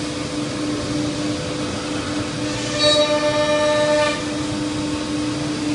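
C.R. Onsrud Panel Pro CNC router running with a steady whine. About two and a half seconds in, a louder whine with several overtones comes in for about a second and a half.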